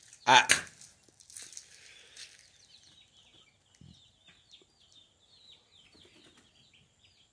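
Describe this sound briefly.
Young chickens peeping.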